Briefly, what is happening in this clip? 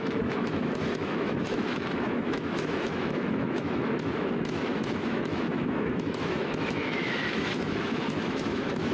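Fireworks display: a continuous, dense barrage of bangs and crackling from aerial shells and crackling stars, with a few faint short whistles.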